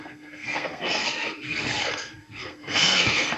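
Plastic toy van's wheels and gearing whirring as it is pushed along, twice, each time rising and then falling in pitch, with a sharp knock near the end.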